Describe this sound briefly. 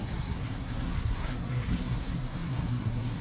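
Steady low hum of a large warehouse store, with a shopping cart rolling over the concrete floor and a few faint light clicks.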